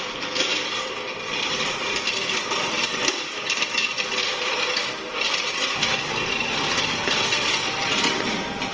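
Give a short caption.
Metal-legged chair dragged across a hard hallway floor, its legs scraping steadily without a break.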